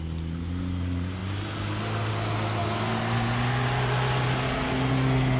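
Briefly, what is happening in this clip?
Lada Niva 4x4's engine pulling under load through mud, growing louder and rising a little in pitch as the car drives closer, with a hiss of tyre and mud noise.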